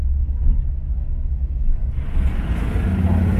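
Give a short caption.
Street traffic: a low steady rumble.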